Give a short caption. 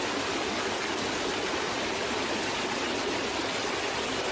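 A steady, even rushing noise that holds at one level throughout, with no distinct events in it.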